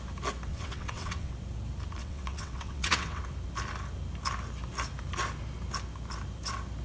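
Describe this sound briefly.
Clutch bell and spur gear of a Traxxas Revo 3.3 nitro truck turned by hand, the teeth clicking and crunching as they bind: the gear mesh is set too tight.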